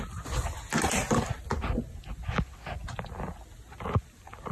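Irregular knocks and clatter of furniture parts and hardware being handled, with a loud cluster of knocks about a second in and a few single sharp knocks after.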